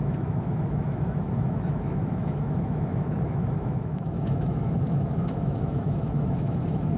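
Airliner cabin noise in cruise aboard an Airbus A330-300: a steady deep drone of engine and rushing air, unchanging throughout, with a few faint clicks now and then.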